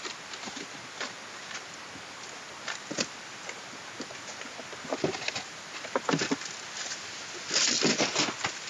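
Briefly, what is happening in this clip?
Gray squirrels foraging in dry fallen leaves: scattered crackles and rustles in irregular clusters.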